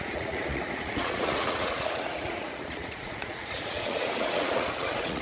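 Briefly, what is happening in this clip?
Sea-of-Azov surf: small waves breaking and washing over a pebble shore.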